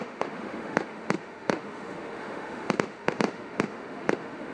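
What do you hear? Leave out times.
Aerial fireworks display.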